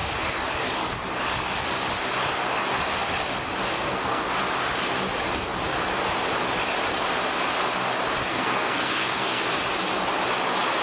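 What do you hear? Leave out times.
Bombardier DHC8-Q400's Pratt & Whitney PW150A turboprop engines running steadily on the ground.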